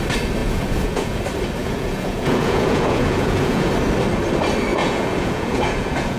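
Rajya Rani Express running at speed, heard from aboard a coach: a steady rumble of wheels on rail with sharp clickety-clack as the wheels cross rail joints, some clicks coming in quick pairs. The rumble grows louder about two and a half seconds in.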